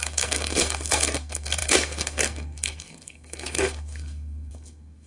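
Clear plastic packaging crinkling and crackling as it is handled, for about four seconds, then it stops.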